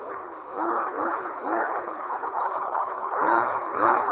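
RC car's motor revved in short throttle blips, its pitch rising and falling again and again.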